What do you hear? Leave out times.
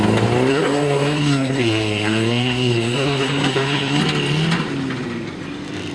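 Off-road competition truck's engine revving hard, its pitch climbing and dropping as the throttle is worked.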